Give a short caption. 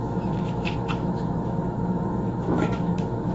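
Soft handling sounds of fingers peeling back and shifting leathery, cut-open ball python eggs and lifting one off a plastic grid, with a few light clicks, over a steady background hum.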